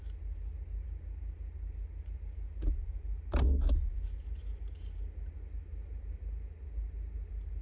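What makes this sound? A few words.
paper punch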